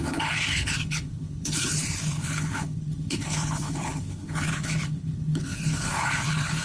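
Metal slotted spoon stirring and scraping boiling milk around an iron kadhai, with repeated rasping strokes and a few sharp clinks of the spoon against the pan, over a steady low hum.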